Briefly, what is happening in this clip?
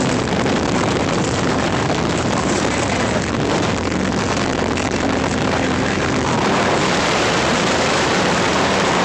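Wind buffeting a handheld phone microphone on a moving Harley-Davidson Heritage Softail.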